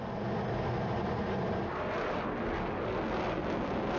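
Fighter jet engine noise from an F-22 Raptor in flight: a steady rush with a low drone beneath it.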